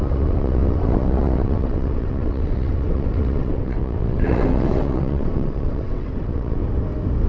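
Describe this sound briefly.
Motorcycle on the move: steady engine and wind rumble on the rider's camera microphone.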